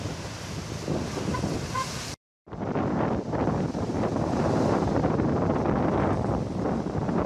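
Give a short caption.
Rough sea surf with wind buffeting the microphone.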